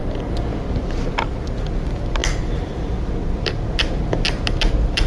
Sound effects > Other mechanisms, engines, machines
20250515 1547 camera phone microphone
recording, atmophere